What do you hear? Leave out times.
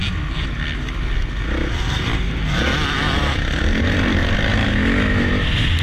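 Honda CRF450 motocross bike's single-cylinder four-stroke engine revving up and falling back again and again as it is ridden round a dirt track, with sharp knocks and clatter from the bike hitting bumps.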